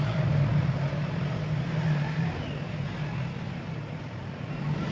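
A steady low mechanical hum from a running motor, wavering slightly in pitch.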